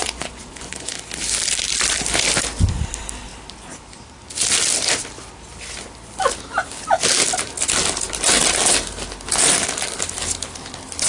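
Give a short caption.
Gift wrapping paper rustling, crinkling and tearing in irregular bursts as a present is unwrapped, with a few short pauses between handlings.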